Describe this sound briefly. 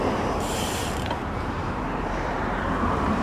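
Gravel bike rolling along tarmac: steady tyre and road noise with wind rumbling on the handlebar camera's microphone.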